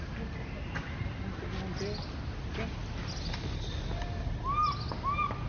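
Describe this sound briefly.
Baby macaque giving short, high-pitched cries that each rise and fall, mostly in pairs.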